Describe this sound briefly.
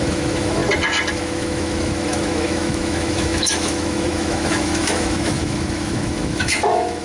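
Komatsu SK820 skid steer's diesel engine running steadily under hydraulic load, driving a rotating screening bucket that sifts soil through its mesh drum.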